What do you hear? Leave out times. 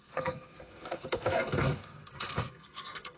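Plastic filament spool being handled and set onto the rollers of a Creality Filament Dryer Box 2.0: a string of light plastic clicks and rattles.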